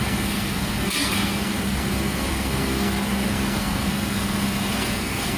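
Steady mechanical hum of workbench equipment, with one short sharp hiss about half a second in.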